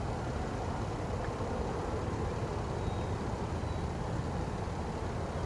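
Low, steady drone of distant turboprop engines, a noisy rumble without a clear pitch, from a de Havilland Canada DHC-6-200 Twin Otter's Pratt & Whitney PT6A engines on short final.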